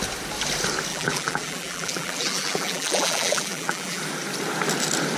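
Shallow creek running over gravel, with rustling grass and handling noises, including two sharp clicks about a second in.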